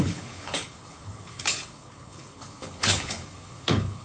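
Irregularly spaced knocks and clatters, about five in four seconds, with a low thud in the first and the last.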